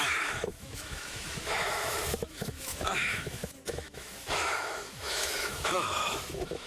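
A man breathing hard, panting in heavy breaths about once a second, out of breath from climbing a steep slope.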